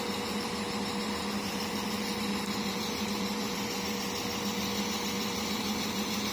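Northern Ireland Railways Class 4000 diesel multiple unit standing at the platform with its underfloor diesel engine idling: a steady hum with a low drone and a fainter higher tone.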